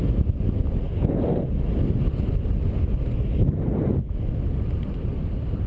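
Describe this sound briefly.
Steady wind rush buffeting a GoPro HD Hero's microphone on a moving road bicycle.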